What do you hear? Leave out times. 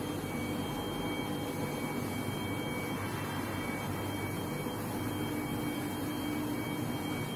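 A steel-bar induction hardening and tempering line running: steady, even machine noise with a low hum and a high whine of held tones.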